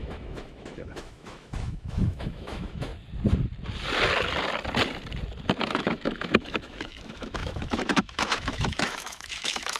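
Loose gravel crunching and clattering in irregular clicks and crackles as an RC truck is handled and moved about on a gravel pile, with a denser rush of gravel about four seconds in.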